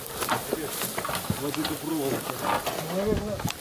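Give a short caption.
An old wooden cart being shifted by hand, with scattered knocks and clatter from its boards and frame, and low, brief voices of the men working it.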